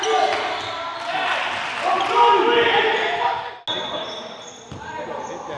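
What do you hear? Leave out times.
A basketball being dribbled on a gym's wooden floor during a game, with sneakers squeaking on the court and players' voices in the hall.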